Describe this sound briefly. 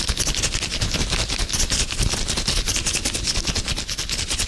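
Rubber gloves rubbed and flexed close to a binaural microphone.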